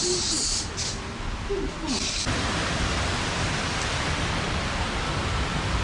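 Steady rushing of water running over rockwork into a garden pond, starting suddenly about two seconds in. Before that comes a high hiss that stops and starts.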